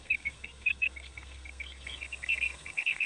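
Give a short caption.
Male quail (batair) calling: short, high, clipped notes repeated in quick runs, with brief pauses between runs.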